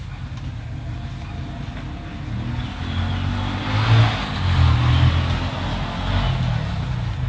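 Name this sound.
rumble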